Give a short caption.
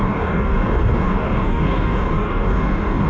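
MBTA train passing at close range: a steady rumble of wheels on track, with a thin steady whine running through it.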